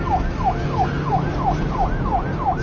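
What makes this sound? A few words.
police siren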